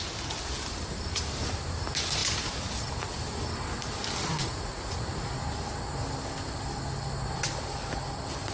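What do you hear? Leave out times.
Insects, crickets or cicadas, trilling in a steady high-pitched hum.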